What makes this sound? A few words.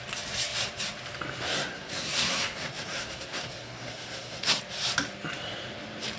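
rag wiping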